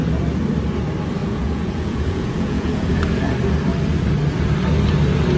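A steady low rumble, with a few faint clicks of small metal parts being handled.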